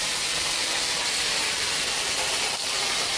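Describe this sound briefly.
Garden hose spraying a jet of water onto artificial turf: a steady hiss throughout.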